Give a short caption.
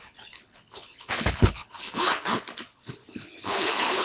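Zipper on a black fabric insulated lunch bag being pulled open in short runs.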